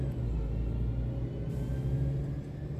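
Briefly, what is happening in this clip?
Mercedes-Benz Conecto city bus heard from inside the cabin, its OM 457 hLA six-cylinder diesel and Voith DIWA automatic gearbox pulling away with a low engine drone and a rising whine.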